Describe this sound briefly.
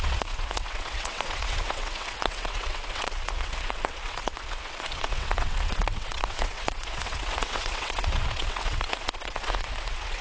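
Steady rain pattering.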